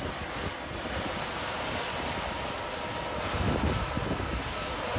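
Airbus A350's Rolls-Royce Trent XWB turbofan engines running at idle thrust while the airliner taxis slowly, a steady rushing jet noise with a faint steady whine. A low rumble swells briefly just before four seconds in.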